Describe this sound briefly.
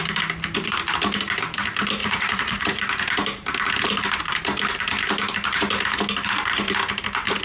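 Fast, continuous typing on a compact mechanical keyboard with red (linear) switches: a dense run of key clacks.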